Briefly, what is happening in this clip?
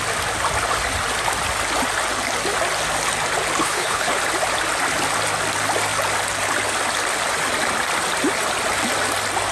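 The River Spree rushing, a steady even noise of flowing water.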